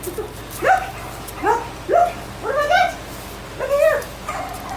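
A tricolour hound barking in a run of about five yelping calls, each rising then falling in pitch, spaced less than a second apart.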